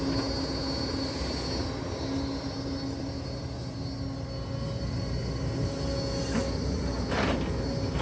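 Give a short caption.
Excavator engine running steadily with a whining hum, broken now and then by sharp metallic clanks, about eight in all.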